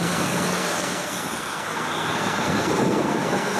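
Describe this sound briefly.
Diesel semi-trailer container truck driving off, with engine and tyre noise that fades for a moment.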